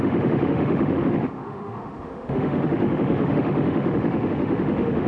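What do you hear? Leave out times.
Door gunner's machine gun firing in two long bursts.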